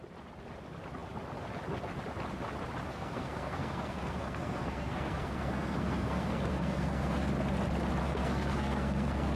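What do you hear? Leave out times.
Boiling hot springs and steam vents of a hydrothermal basin: a steady rushing noise with a low rumble beneath, fading in from silence and growing louder throughout.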